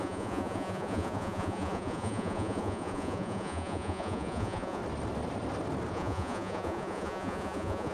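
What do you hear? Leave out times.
Steady roar of a rescue helicopter hovering low over heavy breaking surf: the rotor's low throb and a constant high turbine whine over the rush of the waves and wind.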